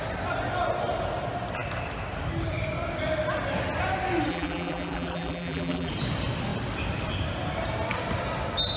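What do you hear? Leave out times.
Echoing indoor futsal game: a ball thudding and bouncing on the hard court amid voices calling out from players and the sideline.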